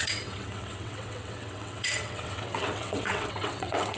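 Wooden spatula stirring and scraping a thick, reduced curdled-milk mixture in a stainless steel pot. A few clicks at the start, a sharp knock against the pot about two seconds in, then a run of scraping strokes.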